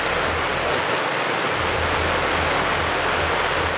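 Loud, continuous rushing hiss of a fireworks display, with many fountain and mine effects firing together and no single bang standing out.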